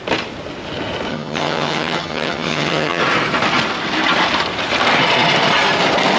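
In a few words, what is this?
wind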